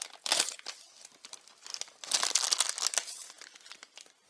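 Shiny black plastic blind-bag packaging being slit with a knife and crinkled in the hands: irregular crackling, loudest about half a second in and again from about two to three and a half seconds, fading near the end.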